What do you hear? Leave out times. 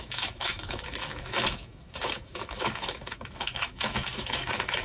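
Thin white paper wrapping crinkling and rustling in the hands as it is unfolded and pulled apart to unwrap a small jewellery item, faint.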